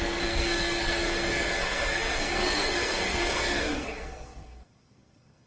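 Vacuum cleaner motor running with a steady whine, then switched off about three and a half seconds in: the whine falls in pitch as the motor spins down and stops about a second later.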